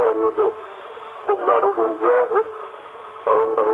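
Speech only: a man talking in short phrases with pauses between them. The voice sounds thin and muffled, like an old tape or telephone recording.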